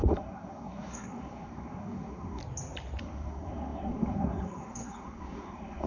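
Two sharp knocks right at the start, then short high bird chirps that fall in pitch, repeating every second or two over a steady high-pitched whine and faint outdoor background.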